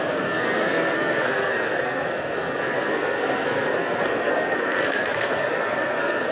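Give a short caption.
Motor scooter running while being ridden, a steady close-up mechanical rattle of its engine and drive mixed with road noise.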